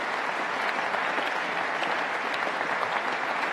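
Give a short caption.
A large audience applauding, a steady, even wash of clapping.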